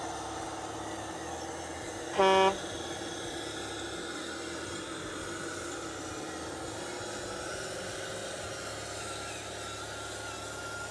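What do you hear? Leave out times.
Engine sound of an RC MAN log truck running steadily, its pitch dipping and recovering a few times.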